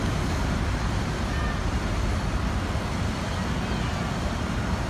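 Steady low outdoor rumble of city traffic mixed with wind buffeting the microphone, with no distinct events.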